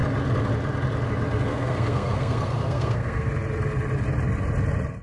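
Boat engine running at a steady pitch, cutting off abruptly near the end.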